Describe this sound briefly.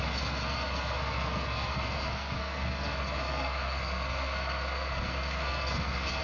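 John Deere 4055 tractor's six-cylinder turbo diesel running steadily under load, pulling a New Holland round baler along the windrow with the baler's mechanism working.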